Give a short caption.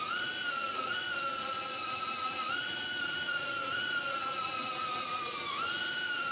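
Small air grinder whining at a high pitch as it grinds away old steel studs on the truck's cowl, the pitch dipping and recovering as the wheel bites into the metal.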